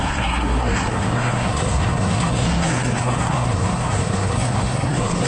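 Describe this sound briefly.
Water rushing out of a concrete culvert pipe and churning into a stream, a steady noise.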